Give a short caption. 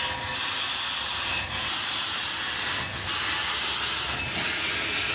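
Milwaukee Road 261, a 4-8-4 steam locomotive, pulling away slowly with its cylinder cocks open.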